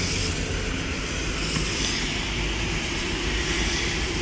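Steady low hum of a truck engine idling, heard from inside the cab.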